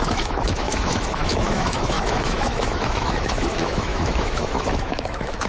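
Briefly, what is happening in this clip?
Horses' hooves clip-clopping in a quick, irregular run of knocks.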